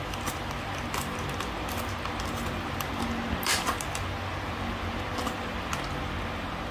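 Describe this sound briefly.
Scattered clicks, taps and light rustling of hands handling a cardboard trading-card booster box and cards, with a few sharper knocks.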